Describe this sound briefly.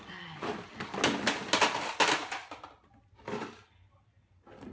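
Cardboard box being ripped open.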